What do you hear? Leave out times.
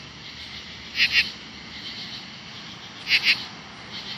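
Very loud night chorus of calling insects.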